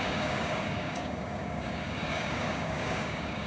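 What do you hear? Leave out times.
Steady engine drone and tyre noise heard inside the cab of a heavy vehicle driving on a wet road.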